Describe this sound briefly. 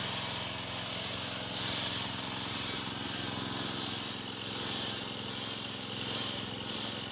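Small single-cylinder petrol engine of a concrete power trowel catching on a rope pull and running steadily at a fast idle after a no-start repair.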